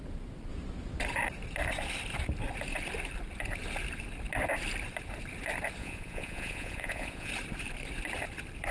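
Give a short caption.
Shallow seawater splashing and sloshing right against a GoPro held at the surface.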